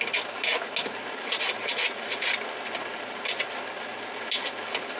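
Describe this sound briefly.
Kitchen knife chopping celery stalks on a plastic cutting board.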